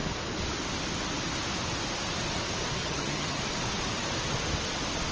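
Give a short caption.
Waterfall pouring down onto rock, a steady rush of water that grows gradually louder as it gets closer.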